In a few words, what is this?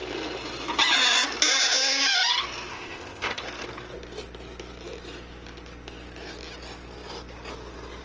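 hammer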